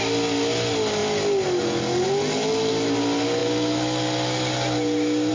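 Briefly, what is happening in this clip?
Pickup truck's engine at full throttle pulling a weight-transfer sled.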